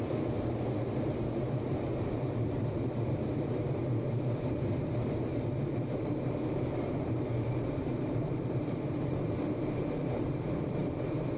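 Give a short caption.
Inside an 81-717/714 metro car running at speed through a tunnel: a loud, steady rumble of wheels on rail.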